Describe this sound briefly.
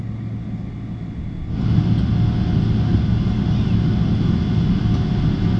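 Airliner cabin noise during taxiing.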